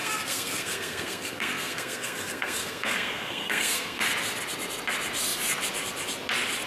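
Chalk writing on a chalkboard: scratchy strokes broken by several sharp taps as the chalk strikes the board.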